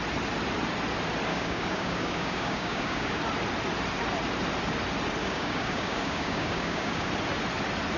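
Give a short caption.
Heavy rain pouring down steadily onto concrete paths and grass: an even, unbroken hiss.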